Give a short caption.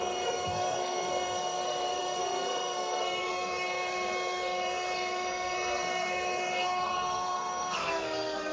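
Electric air pump running steadily while inflating an inflatable car mattress that is already nearly full.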